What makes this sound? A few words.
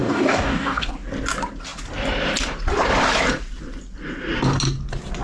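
water splashing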